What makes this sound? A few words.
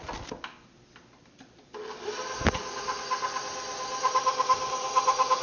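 stand mixer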